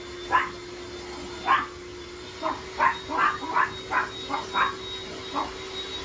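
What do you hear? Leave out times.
Chihuahuas barking repeatedly, a few separate barks.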